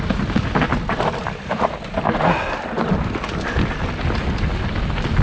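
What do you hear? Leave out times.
Mountain bike riding fast down a dirt forest trail: tyres rumbling over dirt and roots, with frequent short rattles and knocks from the bike, over a low rumble of wind on the microphone.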